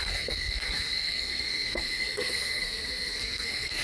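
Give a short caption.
Steady high insect buzz in woodland.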